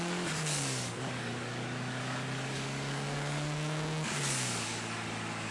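Proton Satria's turbocharged Mivec engine, heard from inside the cabin, accelerating through the gears: its note climbs, drops at an upshift about half a second in, climbs steadily again, and drops at another upshift around four seconds in.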